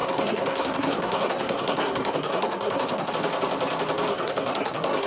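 Drill press running steadily with a fast, even pulse while drilling a hole through the flattened end of a small forged steel hook.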